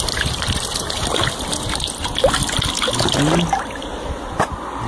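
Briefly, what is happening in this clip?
Pond water trickling and dripping out of a fine-mesh plankton net as it is lifted from the water, draining through the fabric and spattering from the net's tip in many small irregular drips.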